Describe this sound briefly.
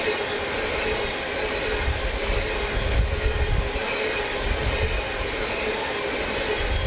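A train rolling past: the steady, continuous rumble and rattle of rail cars on the track.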